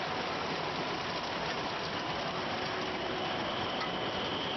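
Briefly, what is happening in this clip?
Potato harvesting machinery running.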